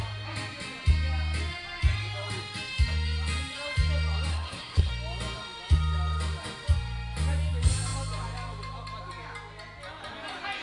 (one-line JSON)
{"title": "清泉里保安宮, Shalu Dist., Taichung City - Community party", "date": "2017-10-09 20:12:00", "description": "In the temple, Traffic sound, Firecrackers and fireworks, Community party, Binaural recordings, Sony PCM D100+ Soundman OKM II", "latitude": "24.24", "longitude": "120.61", "altitude": "201", "timezone": "Asia/Taipei"}